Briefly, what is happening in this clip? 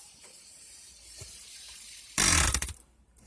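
A fidget spinner handled and spun.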